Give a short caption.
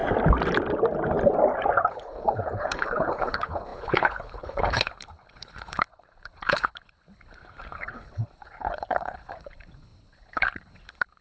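Water gurgling and sloshing around a submerged GoPro's waterproof housing, heard muffled through the case, with irregular splashes and sharp knocks.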